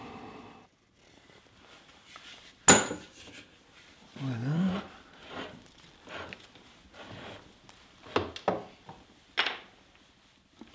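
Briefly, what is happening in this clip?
A carving gouge paring chips from a wooden hat block by hand.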